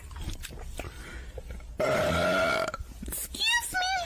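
A woman's loud, long burp about two seconds in, lasting about a second. It is followed near the end by a short run of quick, high, wavering squawks.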